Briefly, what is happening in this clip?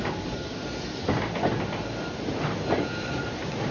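Railway train running on jointed track.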